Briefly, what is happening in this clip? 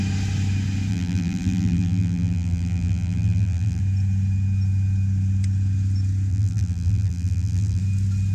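Big Bud 525/50 tractor's diesel engine running steadily under heavy load as it pulls an 18-bottom plow through the soil. It is a deep, even drone that does not change in pitch.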